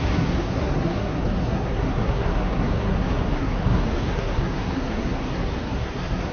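Steady rushing noise of wind and sea surf, with a low rumble underneath.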